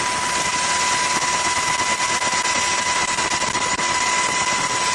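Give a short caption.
Helicopter engine and rotor noise, a loud steady rush with a rapid chop and a steady high whine.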